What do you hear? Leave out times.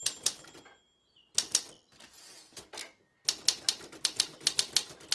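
1950s Olympia manual typewriter being typed on.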